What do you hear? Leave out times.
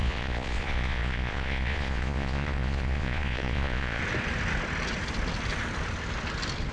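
Wind buffeting the microphone of a handheld action camera, a steady low rumble with a gusty hiss that comes and goes.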